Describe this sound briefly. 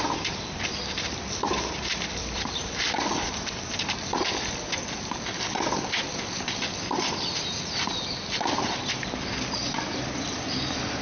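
Tennis balls being hit back and forth in a baseline rally.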